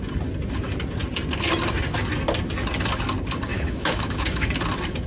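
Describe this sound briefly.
Steel customs (TIR) cable being pulled by hand through the metal eyelets along a curtainsider trailer's side, clicking, scraping and rattling irregularly over a steady low hum.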